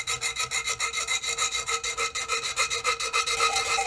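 A small metal file rasping in quick, short strokes, several a second, on the freshly hacksawed steel muzzle of a double-barrelled shotgun, deburring the cut edges of the bores. A steady ringing tone sounds under the strokes.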